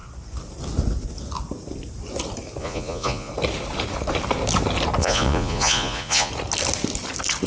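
Close-miked eating sounds: wet chewing of Maggi noodles, then from about halfway a dense run of sharp crackles as a fried samosa's crisp pastry is broken open by hand.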